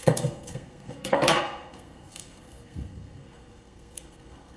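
Hands attaching a paper flag to a craft-stick pole on a tabletop. Two short, loud rustling noises come in the first second and a half, then a couple of faint taps.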